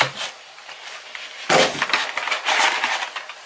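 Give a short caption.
Cardboard packaging being handled: a scraping, rustling slide as the inner box comes out of its sleeve.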